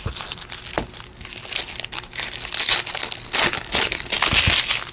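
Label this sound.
card pack wrapper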